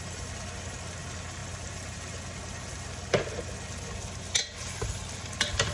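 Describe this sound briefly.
Pork sizzling steadily in a pan of soy sauce and vinegar, with a cooking utensil knocking against the pan now and then as it is stirred, about eight sharp clicks in all.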